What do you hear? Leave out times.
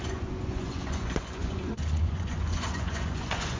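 Wire shopping cart rolling over a concrete sidewalk, its basket and wheels rattling.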